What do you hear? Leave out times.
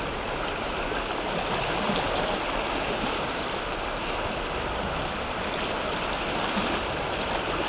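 Whitewater rapids of a river in spring flood, rushing steadily.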